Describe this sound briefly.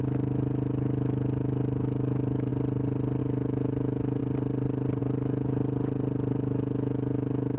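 Husqvarna 701 Supermoto's single-cylinder engine, with an aftermarket Wings exhaust, running at a steady pitch as the bike cruises at an even speed.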